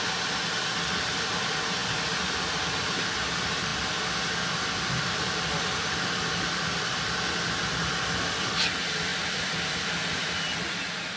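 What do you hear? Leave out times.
Bambu Lab H2D 3D printer running a print job.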